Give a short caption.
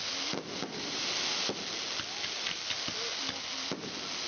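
Fireworks display.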